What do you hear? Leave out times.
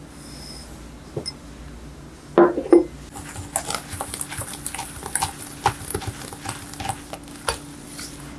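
Clinks and knocks of glass bowls and a utensil, with a soft scraping hiss, as potato starch and kinako are stirred together in a glass mixing bowl.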